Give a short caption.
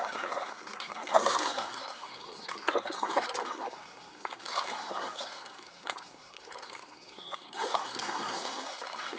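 Double-bladed paddle strokes in river water beside a canoe.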